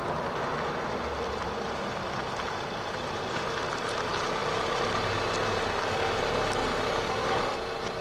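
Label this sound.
vehicle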